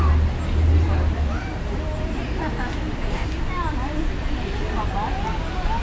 Children playing and chatting. The sound of motorbikes, cars and buses near by. The square is situated next to Agoniston Politechiniou street.
Kerkira, Greece, 16 April 2019, ~12:00